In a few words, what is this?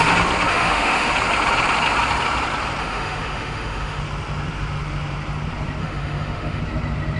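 car engine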